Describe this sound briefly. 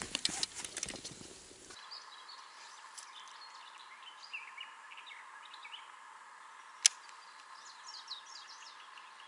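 Water splashing and knocking handling noise as a freshly caught perch is held and unhooked over the water.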